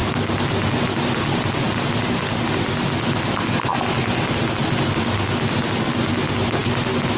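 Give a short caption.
Light, irregular tapping of a fingertip on a phone's touchscreen, many small clicks in a row, picked up by the phone's own microphone over a steady low hum.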